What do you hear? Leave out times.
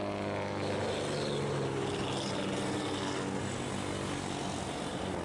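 Large diesel bus engines running hard as the buses pull away, the engine pitch climbing and dropping with each gear change.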